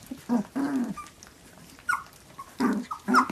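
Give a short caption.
Several young puppies whimpering, with short growls and yips, as they jostle at a bowl of dry kibble.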